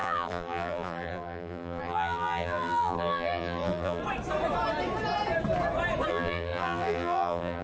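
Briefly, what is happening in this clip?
Many voices talking and calling out at once, a steady crowd chatter in a large hall.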